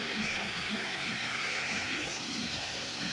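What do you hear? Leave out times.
Fried taro root (arbi) slices sizzling in spiced oil and masala in a kadhai while being stirred and turned with a perforated metal spatula. A steady hiss.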